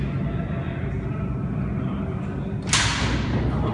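Steady low background rumble. About three seconds in, a sudden hissing whoosh fades away over about a second as a glass door is swung open.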